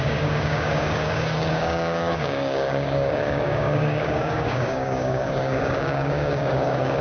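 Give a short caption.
Several Renault Clio rallycross race cars lapping the circuit, their engines running hard, with pitch rising and falling as they accelerate and lift.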